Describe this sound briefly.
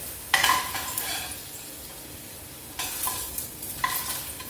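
Potato pieces sizzling in hot oil in a pot as they are scooped out with a metal spoon.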